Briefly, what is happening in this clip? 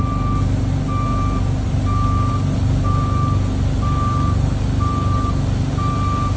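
Diesel dump truck running with a stone chip spreader on its tailgate, chips pouring onto the road.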